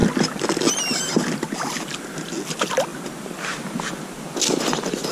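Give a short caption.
Handling noise aboard a small inflatable pontoon boat: scattered sharp knocks, taps and rubbing as the fishing rod, oar and gear are moved about.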